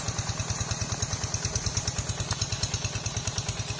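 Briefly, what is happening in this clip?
Kubota two-wheel hand tractor's single-cylinder diesel engine chugging steadily under load while it plows a flooded rice paddy, a fast even beat.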